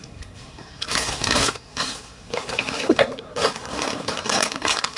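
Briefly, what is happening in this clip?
Grocery bags and plastic packaging rustling and crinkling in irregular bursts as items are handled and unpacked.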